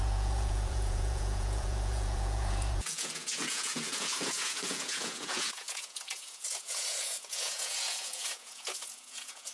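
An Audi Q7 SUV's engine idling close by, a steady low rumble that stops abruptly about three seconds in. Then crackling and rustling of a roll of brown paper being unrolled and spread over paving stones.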